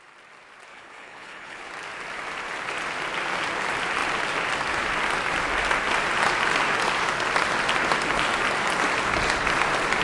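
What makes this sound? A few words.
applause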